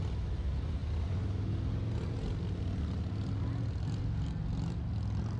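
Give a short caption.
Engines of several large touring motorcycles running at low revs as they crawl at walking pace: a steady low rumble with no revving.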